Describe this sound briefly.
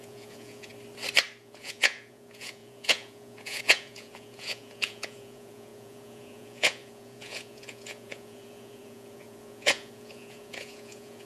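A cardboard replica Glock 17 pistol being handled, its slide moved back and forth: scattered sharp clicks and taps, some in quick clusters, over a steady low hum.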